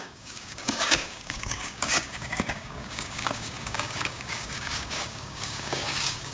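Cardboard shipping box being torn open by hand: irregular crackling, scraping and rustling of cardboard and packing, with a sharp snap just after the start.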